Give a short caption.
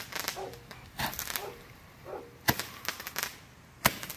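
Black Cat 10-shot crackling candle firing.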